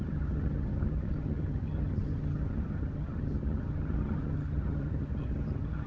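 Mother cat purring steadily while her kittens nurse, a deep continuous rumble.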